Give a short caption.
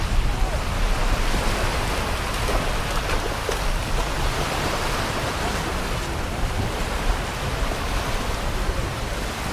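Small surf washing onto a sandy shore.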